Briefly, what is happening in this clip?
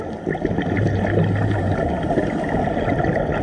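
Scuba regulator breathing heard underwater through a camera housing.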